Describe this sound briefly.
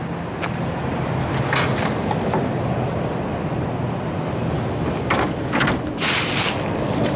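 Cardboard box being opened and handled: scattered scrapes, rustles and knocks of cardboard flaps, over a low steady hum.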